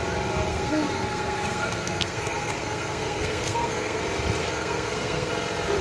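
A steady, low engine hum with faint steady tones in it, running evenly throughout.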